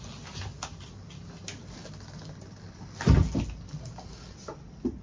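Low rustling and handling noise with a few small knocks, one louder thump a little past halfway, and a sharp click near the end.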